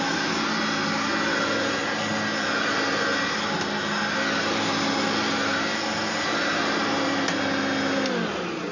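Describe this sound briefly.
Hoover Turbopower U2196 upright vacuum cleaner switched on, running steadily with its beater brush agitating the carpet.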